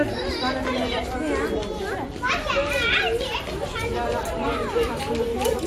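Children's voices talking and calling out over one another, with background chatter.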